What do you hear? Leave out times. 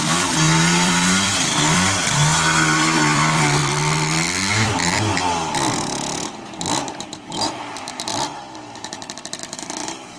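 Suzuki RV90's small two-stroke single-cylinder engine revving, its pitch rising and falling over and over as the minibike is ridden.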